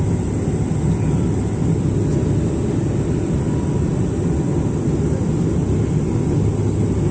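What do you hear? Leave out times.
Cabin noise of a turboprop airliner landing: the engines and propellers drone steadily as it comes in over the runway and rolls out.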